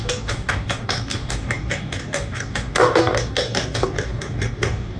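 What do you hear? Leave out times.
Eggs cracked into a bowl with a few sharp knocks.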